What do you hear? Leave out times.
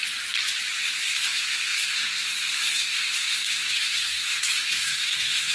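Steady rain falling, a dense even hiss with many small, sharp drop strikes scattered through it.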